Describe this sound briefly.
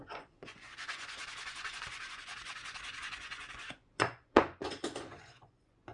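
A sanding sponge rubbed by hand over strips, scuffing them before gluing with polyurethane glue.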